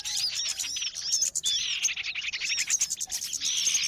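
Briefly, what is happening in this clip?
Bird-lure recording of many small wild birds: dense, unbroken high-pitched chirping and twittering in rapid short notes.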